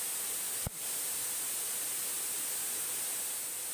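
Steady hiss of static on the aircraft's radio and intercom audio feed, with a thin high tone held under it and a single click about a second in.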